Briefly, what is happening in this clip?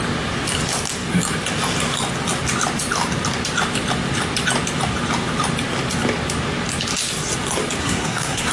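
Wet, sticky clicks and squelches from a plastic-gloved hand squeezing a large gelatinous piece of seafood.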